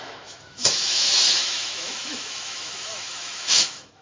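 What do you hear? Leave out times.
Firework rocket hissing as it burns.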